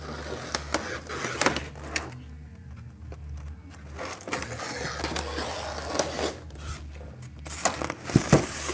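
Cardboard shipping box being opened: a blade slitting the packing tape, then tape and cardboard rustling and scraping as the lid is lifted and the inner box slid out, with a few sharp knocks about seven and a half to eight and a half seconds in.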